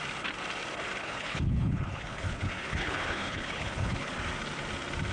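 Wind buffeting an outdoor microphone: a steady hiss with irregular low rumbles, the strongest gust about one and a half seconds in.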